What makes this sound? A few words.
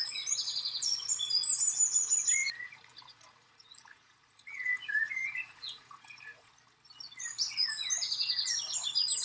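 songbird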